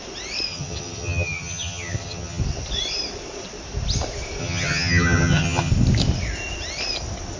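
Several songbirds chirping with short, repeated, sliding notes throughout, over footsteps and brushing through dry reeds and grass, heaviest around the middle.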